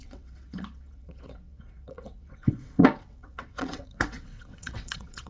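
A man drinking water close to the microphone: irregular gulps, swallows and wet mouth clicks, the loudest about two and a half seconds in.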